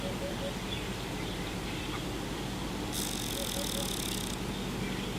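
Outdoor ambience over a steady low hum, with an insect buzzing high and bright for about a second and a half starting about three seconds in. A faint short three-note call sounds twice, near the start and again during the buzz.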